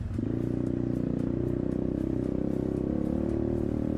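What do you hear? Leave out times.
Off-road motorcycle engine running hard under throttle, its pitch shifting as the rider works the throttle.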